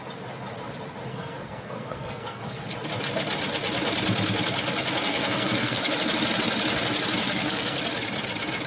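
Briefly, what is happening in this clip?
Domestic sewing machine stitching through fabric in two runs.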